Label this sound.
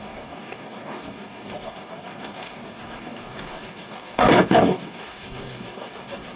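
knock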